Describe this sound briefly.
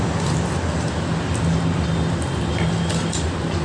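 Soft eating sounds, a few light clicks and squishy chewing of sweets, over a steady low hum.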